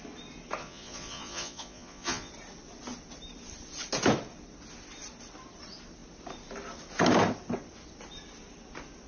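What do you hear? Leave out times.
Bamboo pole, wooden planks and cardboard sheets being handled and set down on a concrete roof.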